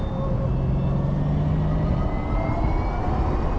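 Wind and road noise from riding an electric scooter at speed: a steady loud rush. A low hum runs through the first half, and a faint whine rises slowly in pitch through the middle.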